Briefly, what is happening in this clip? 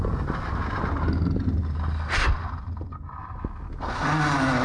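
Jaguar snarling and growling through the cage bars.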